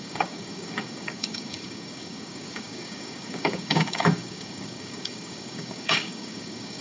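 Small plastic clicks and taps of a mains plug being handled and pushed into a power strip socket, a cluster of them about halfway through. Near the end, one sharp, louder click of the power strip's rocker switch being flipped on.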